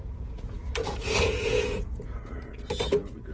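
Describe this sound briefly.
Electric blender blending a smoothie: two sharp clicks.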